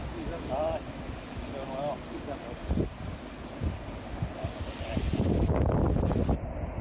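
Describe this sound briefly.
Wind buffeting a phone microphone over rough surf breaking against rocks.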